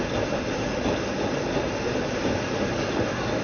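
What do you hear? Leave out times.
A steady, loud mechanical rumble with a hiss over it.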